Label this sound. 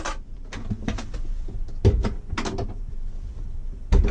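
latch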